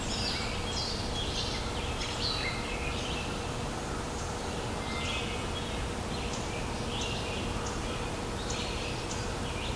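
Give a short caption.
Birds chirping and calling in short, irregular bursts over a low, steady outdoor background noise.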